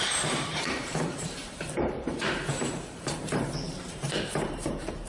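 Knife chopping on a cutting board: irregular sharp knocks, a dozen or so, over a low steady hum.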